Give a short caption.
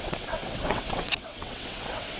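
Shetland sheepdog barking in short, high yips again and again at small waves washing onto a pebble beach, over a steady rush of surf and wind on the microphone. A few sharp clicks stand out.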